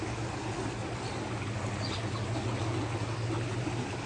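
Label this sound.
creek water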